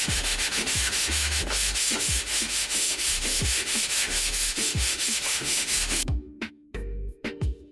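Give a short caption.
A sanding block rubbed by hand along the primed edge of a cedar tongue-and-groove lining board in rapid back-and-forth strokes.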